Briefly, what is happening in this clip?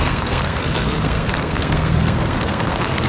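Steady patter of rain on the lake and the kayak.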